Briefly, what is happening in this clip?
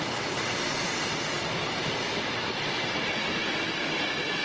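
Class 68 diesel locomotive pulling a rake of Chiltern Mainline coaches away past the platform.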